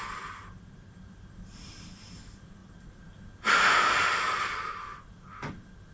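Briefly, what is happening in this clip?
A woman breathing hard and in a steady rhythm during the arm-pumping breath work of a Pilates core exercise.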